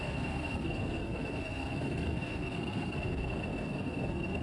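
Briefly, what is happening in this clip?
English Electric 16-cylinder diesel engine of a Class 40 locomotive idling steadily, with a constant high-pitched turbocharger whistle over the engine's rumble.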